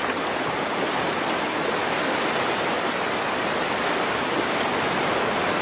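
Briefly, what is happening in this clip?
Rushing stream water, a steady even rush.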